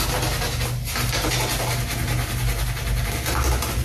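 Shaving brush working soap lather onto skin: faint, quick, scratchy rubbing strokes of the bristles.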